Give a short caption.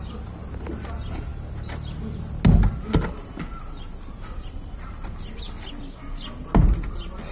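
Heavy round stones with a centre hole are thrown one at a time onto packed dirt.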